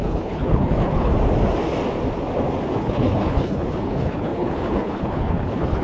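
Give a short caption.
Wind buffeting the microphone over waves washing against a jetty: a loud, steady rumble and hiss that swells and eases.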